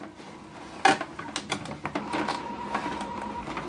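A stack of A4 paper being set into the plastic input tray of an HP OfficeJet Pro 8135e printer: a sharp knock about a second in, then lighter clicks and rustling of the paper against the tray.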